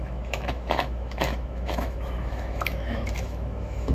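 A plastic drink bottle being handled: a scattering of about eight small clicks and crackles over a low, steady room hum.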